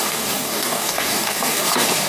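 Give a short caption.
Hands handling a plastic sheet and a skateboard wheel.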